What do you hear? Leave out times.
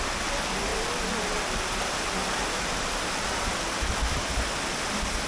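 Creek water rushing over a small rocky cascade, a steady even rush.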